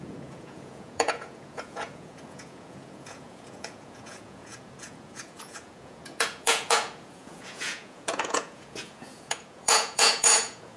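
Steel hand tools clinking and knocking against the steel drill-press table and vise: a few light taps, then three sharp metallic clinks about six seconds in and three louder ones about nine and a half seconds in.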